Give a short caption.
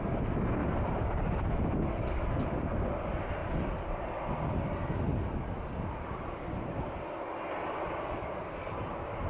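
Jet engines of an Airbus A321 airliner running at low power as it taxis.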